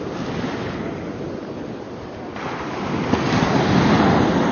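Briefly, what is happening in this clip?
Small waves breaking at the shoreline and washing up over wet sand.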